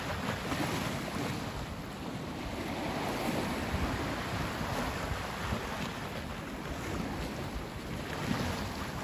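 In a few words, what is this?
ocean waves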